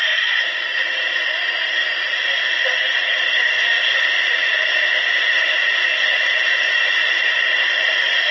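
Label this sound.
static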